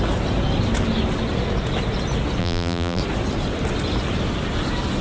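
Steady background noise of a busy street, with a few faint clicks.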